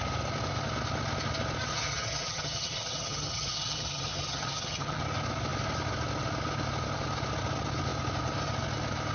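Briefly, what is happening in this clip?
Homemade circular saw bench ripping wooden slabs.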